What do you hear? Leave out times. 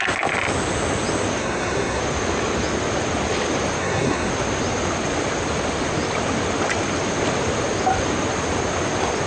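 Outdoor ambience: a steady high-pitched insect drone over an even hiss of flowing water.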